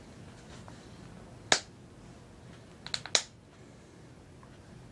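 Sharp clicks from handling a 5th-generation iPod Touch in its new case: one click, then a quick run of three or four about a second and a half later.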